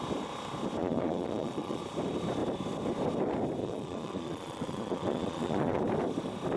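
Engines and exhausts of several classic cars running on a track, a steady mixed drone that swells and eases as the group approaches.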